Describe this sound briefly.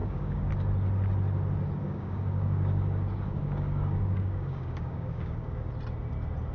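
Narrowboat engine running low and steady as a boat moves into a lock; its note wavers.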